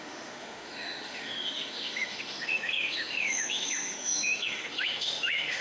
5.30 am. June 2015. Birds sing in the cemetery